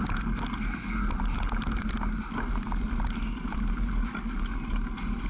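Motor vehicle engine running steadily while driving along a rough dirt track, with wind buffeting the microphone. A scatter of small clicks and knocks comes in the first half.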